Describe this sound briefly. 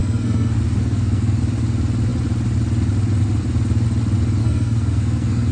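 ATV engine idling close by, a low, even drone that holds the same pitch and level without revving.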